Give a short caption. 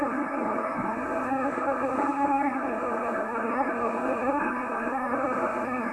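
CB radio receiver audio: a steady, thin, telephone-like hiss with several steady whistling tones held under it and no speech.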